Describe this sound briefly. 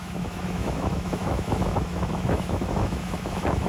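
Motorboat engine running with a steady low hum, under a constant rush of wind and water noise.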